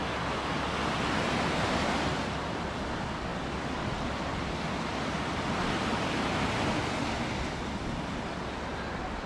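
Baltic Sea surf washing onto the beach: a steady rushing that swells and eases every few seconds, with wind rumbling on the microphone underneath.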